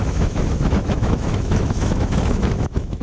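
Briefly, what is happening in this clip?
Tent fabric flapping hard and fast in a wind storm, heard from inside the tent, with wind rumbling on the microphone.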